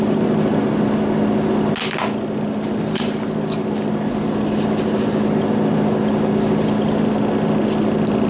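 Scissors snipping a rubber band to length: a quick pair of sharp snips about one and a half seconds in and one or two more a second or so later. Under them is a steady machine hum.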